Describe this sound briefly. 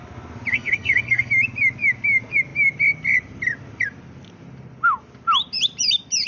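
Male cucak ijo (green leafbird) singing in bursts: fast runs of repeated chirps and whistled notes, many sliding down in pitch, broken by short pauses between phrases.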